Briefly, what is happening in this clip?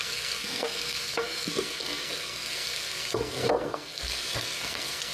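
Diced bacon frying in a stainless steel pot, sizzling steadily, with clicks and scrapes of stirring and of chopped onion being scraped in off a wooden board.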